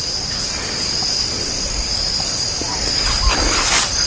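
Steady, high-pitched chorus of insects shrilling, with a faint rustle coming in about three seconds in.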